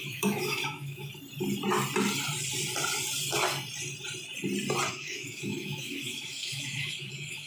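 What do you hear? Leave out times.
Sliced chayote, tomato and onion sizzling in a nonstick frying pan, with a steady hiss, while a metal spoon stirs them, clicking and scraping against the pan at irregular moments.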